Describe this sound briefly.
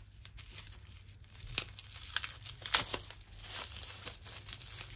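Bubble wrap crinkling and rustling as a wrapped lock cylinder is pulled out of its plastic packing by hand.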